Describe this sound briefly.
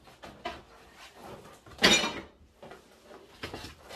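A cardboard appliance box being opened by hand: flaps and packing card rustling, scraping and knocking.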